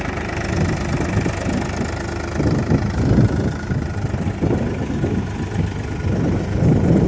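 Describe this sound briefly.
Tractor diesel engine running, mostly at idle, its level rising and falling unevenly.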